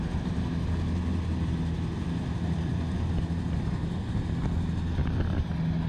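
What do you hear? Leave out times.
Kubota combine harvester's diesel engine running at a steady pitch as the machine harvests rice, a continuous low drone with the rattle of the machinery over it.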